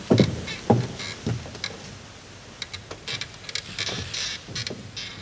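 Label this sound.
footsteps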